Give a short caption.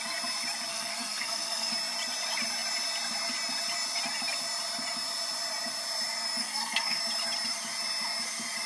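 Hutt DDC55 window-cleaning robot's suction fan running steadily, a vacuum-cleaner-like whine with an even hiss, holding the robot to the glass as it works across the pane.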